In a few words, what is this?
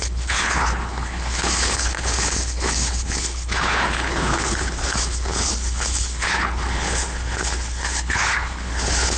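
baking soda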